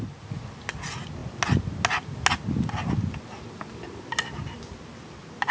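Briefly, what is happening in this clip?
A metal utensil scraping and knocking against a small camping cooking pot as spaghetti bolognese is scooped out of it onto a plate.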